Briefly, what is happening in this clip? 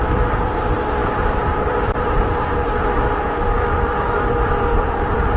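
Electric motor of a fat-tire e-bike whining steadily while riding.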